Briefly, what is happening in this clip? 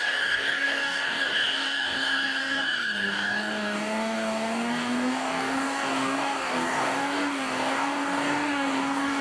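BMW E36 saloon's straight-six doing a burnout: the engine is held at high revs while the rear tyres spin with a steady, high tyre squeal.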